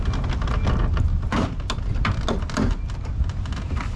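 Plastic bumper trim panel of a GMC Canyon being pried loose by hand: a series of sharp clicks and snaps as its clips let go, loudest about one and a half seconds in and again near three seconds.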